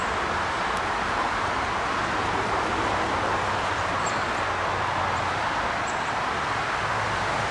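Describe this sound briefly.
A beaver gnawing on a branch in shallow water: faint small clicks over a steady background hiss.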